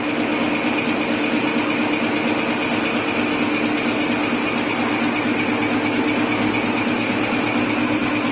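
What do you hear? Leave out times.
Napkin tissue paper making machine running steadily: a continuous mechanical hum with a steady high whine over it.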